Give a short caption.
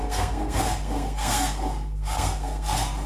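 A thin-kerf Japanese hand saw sawing the sides of box-joint fingers into a small board, cutting down to the knife line.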